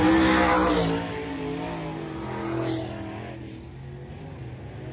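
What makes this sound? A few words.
race car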